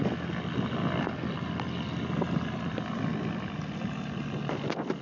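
Distant propeller plane's engines droning steadily on the runway, with wind buffeting the microphone. Two sharp clicks, about a second in and near the end.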